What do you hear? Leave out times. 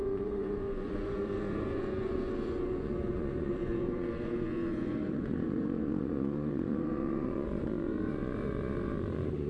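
Motorcycle engine running steadily under way.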